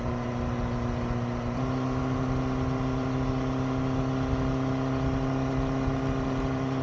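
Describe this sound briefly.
Honda CB400 Super Four's inline-four engine running at steady cruising revs under way.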